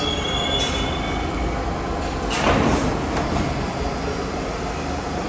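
An R62A subway train rumbling steadily through the station, with a faint wheel squeal dying away near the start and a brief louder burst of noise about two and a half seconds in.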